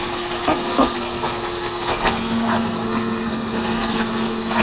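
Shredded potato hash browns sizzling in a frying pan, with a few sharp knocks of a spatula against the pan and a steady low hum underneath.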